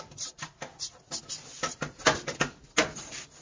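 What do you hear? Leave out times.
Aerosol penetrating lubricant sprayed through its straw onto a truck's tie rod end and drag link joints in a run of short hissing spurts, with sharp clicks and taps mixed in.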